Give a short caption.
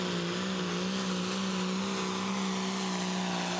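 Turbocharged diesel engines of hot farm pulling tractors at full throttle under load. First an International Harvester.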